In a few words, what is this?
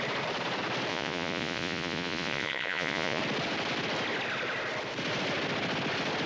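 gunfire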